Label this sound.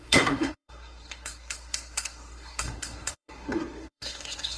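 frying pan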